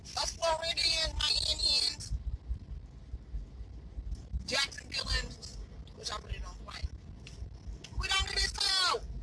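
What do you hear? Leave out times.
A woman's voice in scattered bursts over the steady low rumble of a car driving, heard from inside the cabin.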